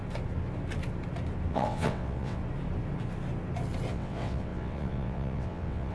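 A black spatula scraping and clacking on an electric pancake griddle and a plate as cooked pancakes are lifted off, with two sharp knocks a little over a second in and lighter clicks and scrapes later, over a steady low hum.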